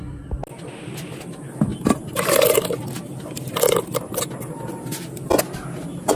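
A blender's low motor hum cuts off abruptly under half a second in, followed by scattered knocks and clatters of metal cookware and a wire-mesh sieve being handled, the sharpest near the end.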